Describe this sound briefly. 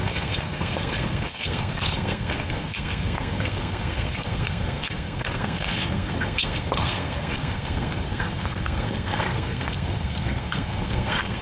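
A person eating noodles with chopsticks from a bowl: short, irregular slurps and chewing smacks.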